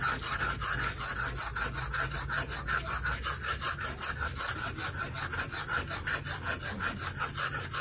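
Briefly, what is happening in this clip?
Steel axe blade being honed on a whetstone: quick, even back-and-forth strokes of gritty scraping.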